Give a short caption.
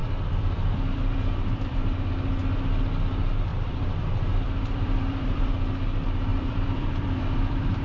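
John Deere 6530 tractor's diesel engine running steadily, heard from inside the cab.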